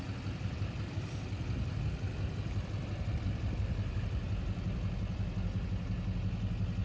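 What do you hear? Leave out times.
Chevrolet Avalanche 2500's 6.6-litre Duramax V8 turbo-diesel idling steadily.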